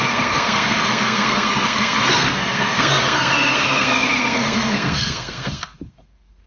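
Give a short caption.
Electric drill running a 64 mm bi-metal hole saw through the plastic wall of an ammo crate at reduced speed.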